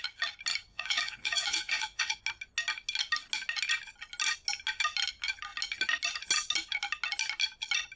Sound effects > Objects / House appliances
Wood Clanking
This is the sound of a bunch of wooden objects clanking together, as if someone was walking around carrying them. I did this by layering a bunch of recordings of me lightly tapping two drumsticks together, then altered the pitches of the layers. Recorded with a Blue Yeti.